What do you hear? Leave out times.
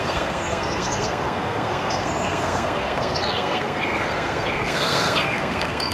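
Steady rush of a flowing river, with a few faint bird chirps over it.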